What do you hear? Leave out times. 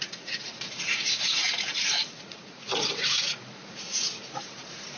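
A sheet of colored copy paper handled and folded by hand on a tabletop.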